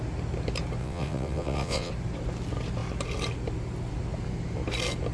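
A steady low hum with four brief, light clinks or rattles spread through it.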